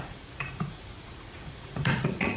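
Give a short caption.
Irregular metallic clicks and knocks of hand work on a transmission clutch retainer, a small pick tool against the metal and the part being handled.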